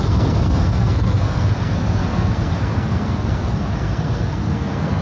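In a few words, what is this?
road traffic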